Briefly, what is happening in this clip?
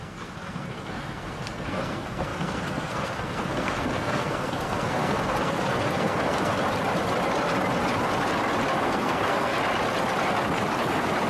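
1905 Shay geared steam locomotive running light past at close range.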